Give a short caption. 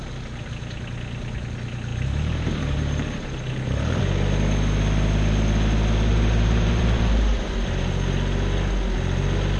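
Compact tractor engine running.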